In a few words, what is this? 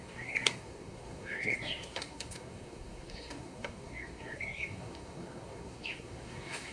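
bird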